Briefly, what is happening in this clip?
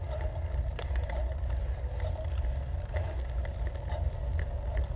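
Wind rushing over the microphone of a camera riding on a moving road bicycle, with steady road noise and frequent small clicks and rattles throughout.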